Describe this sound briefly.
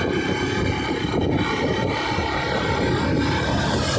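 The engine of the vehicle carrying the camera runs steadily, its pitch slowly rising, with frequent low buffeting thumps from wind and road on the microphone.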